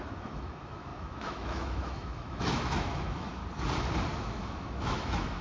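B2-class tram approaching along street track: a low rumble that grows as it draws near, with four brief rushes of noise along the way.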